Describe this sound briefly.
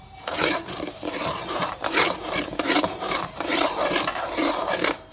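Metal spatula scraping and stirring dry rice grains around a stainless wok.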